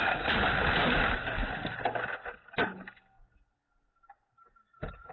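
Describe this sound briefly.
An SUV crashing over onto a concrete driveway.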